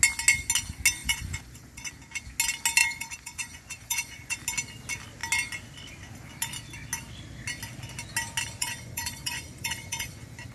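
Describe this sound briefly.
Small bells on grazing water buffalo clinking irregularly as the animals move, over a low, steady wind rumble.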